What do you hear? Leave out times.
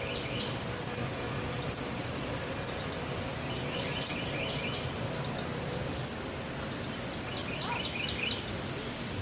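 Wild birds and insects calling.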